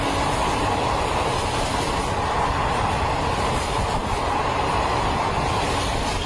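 Indian Railways passenger coaches running through a station at about 110 km/h: a loud, steady rush and clatter of wheels on rail as the train passes close by.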